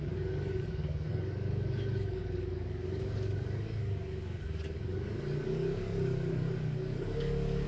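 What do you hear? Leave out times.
Polaris RZR side-by-side's engine running at low revs as it crawls over rocks, its pitch rising and falling with the throttle.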